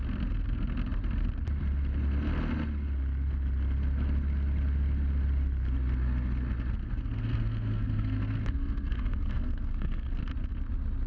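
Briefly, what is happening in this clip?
Suzuki DR800S motorcycle's big single-cylinder engine running under load while riding a dirt track, its note rising and falling a few times with the throttle.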